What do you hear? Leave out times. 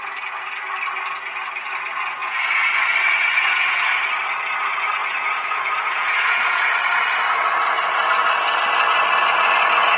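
ESU LokSound Class 08 shunter sound file playing through a model locomotive's small speaker: a diesel engine working under power.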